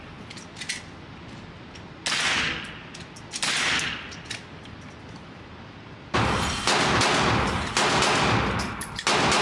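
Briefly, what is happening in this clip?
Gunfire at a shooting range.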